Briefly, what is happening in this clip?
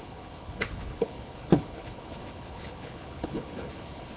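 Irregular sharp plastic clicks and taps from handling a Peugeot 307 SW's rear light cluster and its bulb holder.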